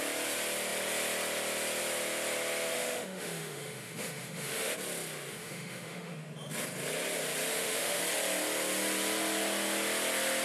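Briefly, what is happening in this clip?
Lifted 4x4 mud truck's engine revving hard with its big tires churning in a mud pit, the truck hardly moving.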